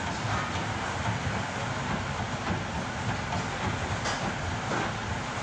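Steady mechanical rumble and hiss of running machinery, with a few faint clicks near the start and about four seconds in.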